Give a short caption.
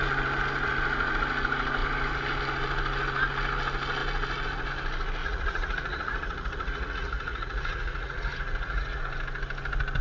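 A steady engine drone holding one low pitch, with spectators' voices and cheers over it.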